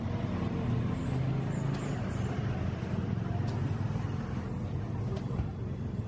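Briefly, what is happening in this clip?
A steady low rumble, with a few sharp metal clinks as long metal spatulas knock against a large steel wok while stirring curried potato filling.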